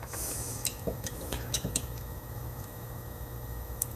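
A scatter of small clicks and a brief scrape: metal multimeter probe tips being worked against the pins of a supercharger bypass valve's electrical connector.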